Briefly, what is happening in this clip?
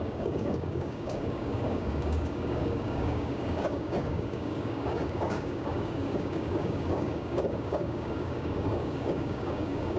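Meitetsu 6800-series electric train running, heard from inside the front car, with steady rolling noise and wheels clicking over rail joints.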